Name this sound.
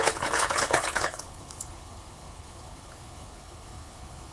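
carton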